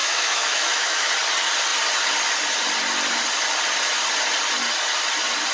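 Corded electric drill with a nail chucked as a makeshift bit, its motor running steadily at full speed with an even whir.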